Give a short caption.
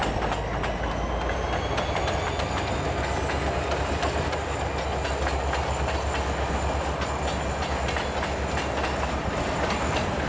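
Freight train of tank cars and coal gondolas rolling past: a steady rumble and rattle of the cars, with the wheels clicking over the rail joints.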